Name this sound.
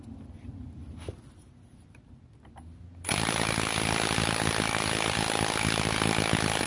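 impact wrench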